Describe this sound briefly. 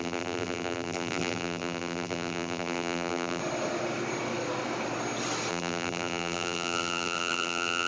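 R179 subway train at a station: a short two-note falling door chime.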